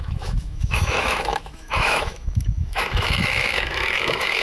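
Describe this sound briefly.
1/10-scale MST CFX Toyota FJ RC crawler's electric drivetrain whirring in short stop-start bursts as it inches across wooden planks, with its tyres scraping and knocking on the wood.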